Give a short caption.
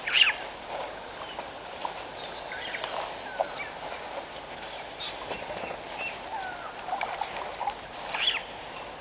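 Mixed wild birds calling: scattered short chirps and whistles.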